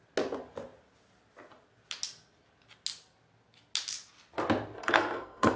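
Stones knocking and scraping against each other as they are handled and set in place: a series of sharp clacks and rattles, the longest and loudest near the end.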